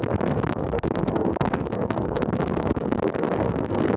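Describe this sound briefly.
Steady, loud wind rushing over the microphone of a camera mounted on a moving road bike, mixed with the rumble of tyres on a tarmac lane, with many quick small knocks and buffets.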